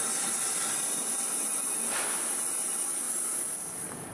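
Commuter train pulling away along the track: a steady, loud hiss of wheels on rail that fades near the end as the last car draws off.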